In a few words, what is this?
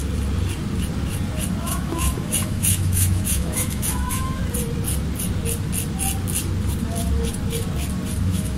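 safety razor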